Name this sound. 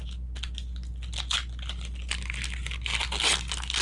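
plastic crinkling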